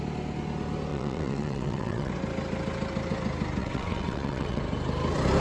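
John Deere 555 crawler loader's diesel engine running steadily just after catching, having sat unused for many years. It grows louder about five seconds in.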